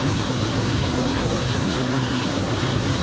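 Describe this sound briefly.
Mitsubishi wire EDM running its automatic touch-off cycle to measure the plate's axis rotation: a steady low machine hum with water trickling from its dielectric flushing system.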